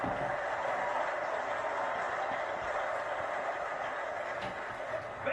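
Studio audience applause and laughter after a comedy joke: a steady, even wash that slowly fades.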